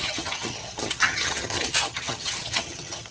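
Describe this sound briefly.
Blue nitrile exam gloves being pulled onto the hands: faint crinkling rustle of the thin gloves with many short clicks.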